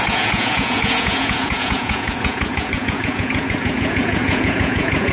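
An engine idling with a rapid, even thudding beat that stays steady throughout.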